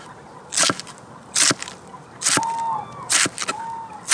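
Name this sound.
knife chopping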